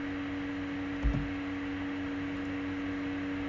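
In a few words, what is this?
motor hum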